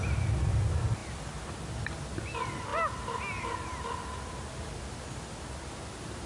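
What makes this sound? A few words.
bird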